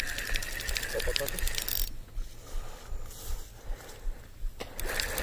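A spinning reel being cranked, its gearing giving off a rapid, even clicking as it retrieves line under a heavy, steady pull without jerks. The winding pauses for about three seconds in the middle and picks up again near the end.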